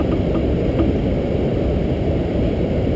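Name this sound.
boat engine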